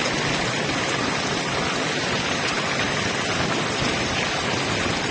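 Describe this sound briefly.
Heavy rain falling steadily, an even hiss of drops splashing on wet ground and puddles.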